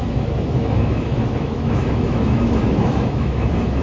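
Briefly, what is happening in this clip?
Hohhot Metro Line 1 train heard from inside the car.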